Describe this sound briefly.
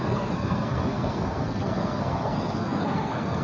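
Steady rushing roar of water pouring through a weir's sluice gate, even and unbroken.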